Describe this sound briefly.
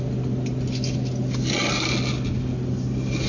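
Small eating sounds: chewing, with light clicks and rustles from handling sushi and its plastic tray, over a steady low hum.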